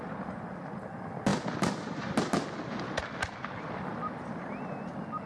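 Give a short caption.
Aerial firework shells bursting overhead.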